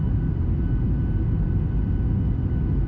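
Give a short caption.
Boeing 737 cabin noise in flight.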